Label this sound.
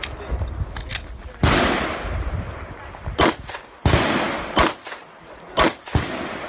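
pistol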